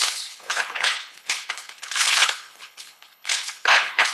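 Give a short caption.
A deck of tarot cards being shuffled by hand: a quick, irregular run of papery snaps and rustles.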